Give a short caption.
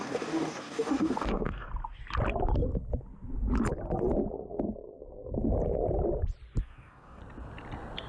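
Water sloshing and gurgling around a camera held under the surface of a pool.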